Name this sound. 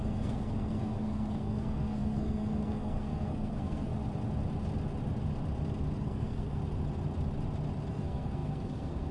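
bus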